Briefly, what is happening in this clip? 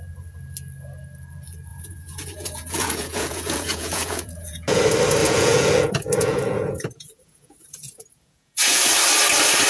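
Red-hot steel plunged into a tub of water to quench it for case hardening.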